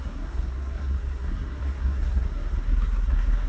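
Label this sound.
background rumble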